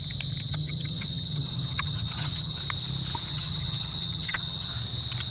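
Steady high-pitched chirring of night insects, with a low steady hum beneath and a few faint clicks from hands working a net crab trap.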